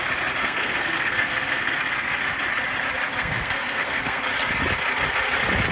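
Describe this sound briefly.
2007 International 9400i semi-truck's diesel engine idling steadily.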